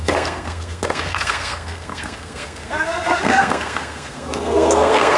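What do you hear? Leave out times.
Tennis balls struck by rackets, several sharp hits, during a fast doubles rally with volleys at the net.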